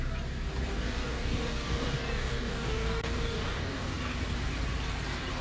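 A 2015 Chevy Silverado's V6 engine running steadily at low speed as the pickup rolls slowly past, with a faint whine wavering in the middle.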